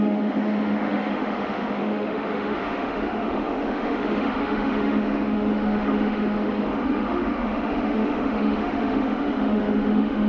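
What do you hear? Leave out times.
Boeing 777-300ER's GE90-115B turbofan engines running at low taxi power: a steady jet drone with a constant low hum under it.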